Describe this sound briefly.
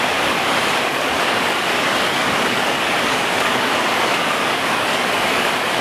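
Rain falling steadily on garden plants and ground: a dense, even hiss that does not change.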